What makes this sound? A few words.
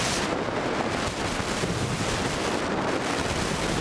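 wind noise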